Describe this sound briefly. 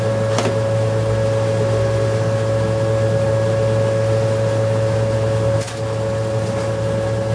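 Steady machine hum, with a few sharp metallic clinks as parts of an automatic transmission valve body are handled on a steel bench.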